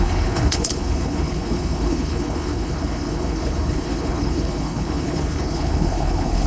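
A few sharp metallic clicks about half a second in, from a wrench working the oil pan drain plug loose, over a steady low hum.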